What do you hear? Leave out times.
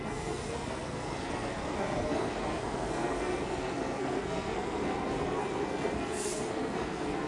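R68 subway train running past the platform at speed: steel wheels rumbling on the rails.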